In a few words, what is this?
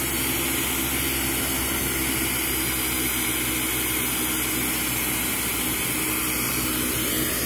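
torch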